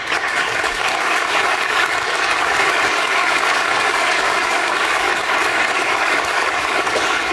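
Audience applauding. It starts suddenly, holds steady, and dies away near the end.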